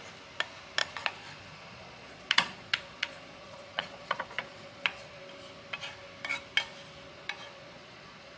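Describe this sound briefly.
Chopsticks and a pan edge tapping and scraping against a ceramic dish as cheesy corn is scraped into it: irregular light clicks, a couple of dozen in all, over a faint steady hum.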